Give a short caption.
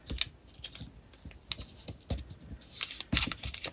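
Paper rustling and crackling in the hands, with scattered small taps and clicks, as glue is dabbed from a bottle's applicator tip onto a narrow strip of patterned paper.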